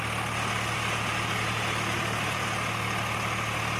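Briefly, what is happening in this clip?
Swaraj 735 XT tractor's three-cylinder diesel engine running steadily at road speed while pulling a loaded trolley, heard from the driver's seat. The engine note holds even, with no change in revs.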